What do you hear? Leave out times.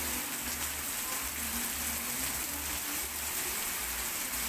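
Heavy rain pouring onto a paved street and its puddles: a dense, steady hiss of falling water.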